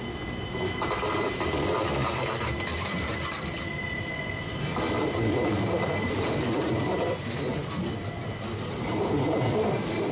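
Train running along the station tracks, its wheels rumbling and clattering on the rails, louder from about a second in. A steady high squeal sounds throughout.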